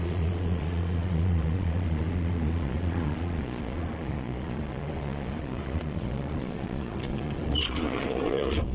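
Heavy construction machine's engine running steadily with a low hum, which eases about three and a half seconds in. Near the end come sharp knocks and rubbing from the phone being handled.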